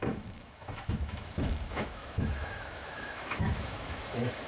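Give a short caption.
Wooden boards and mortised legs of a hand-built wooden frame knocking and thudding as they are pushed and fitted together: a string of separate knocks.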